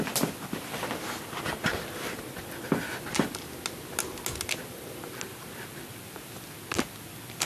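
Handling noise: a cloth cap and fingers brushing and tapping against the recording device, giving faint scattered clicks and rustles, with a louder pair of knocks about seven seconds in and again at the very end.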